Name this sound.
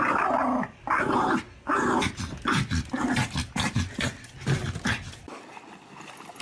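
dog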